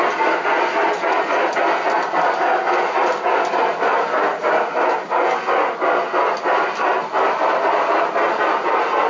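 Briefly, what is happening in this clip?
LGB Sumpter Valley 2-6-6-2 G-scale model steam locomotive running under power with its sound system on.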